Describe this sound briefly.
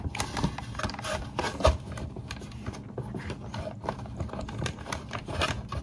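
Plastic housing and parts of a Bodum coffee grinder being handled during reassembly: irregular clicks, taps and rubbing, with a few sharper knocks scattered through.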